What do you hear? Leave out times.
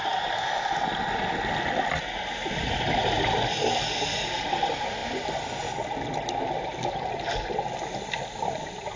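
Scuba diver breathing through a regulator, heard underwater.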